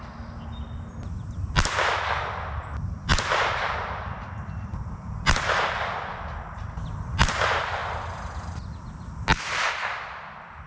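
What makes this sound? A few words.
rifle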